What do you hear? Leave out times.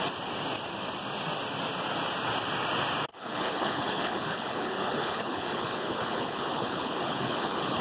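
Steady whirring rumble of several Lionel O-gauge model trains running at once on their metal three-rail track.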